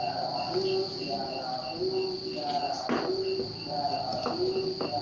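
Crickets and other night insects chirping: a steady high trill with quick regular chirps about four times a second, over a lower call that repeats about once a second. A single sharp click about three seconds in.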